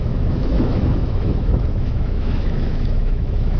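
Strong wind buffeting the microphone, a heavy steady rumble, with choppy sea waves washing against the boat's hull.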